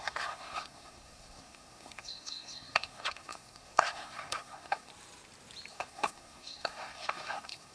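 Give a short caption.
Metal spoon stirring thick food in an aluminium Polish mess-kit pot on a small camp stove: irregular scrapes and clinks of spoon against the pot, some with a brief metallic ring. Food sizzles faintly underneath as it heats.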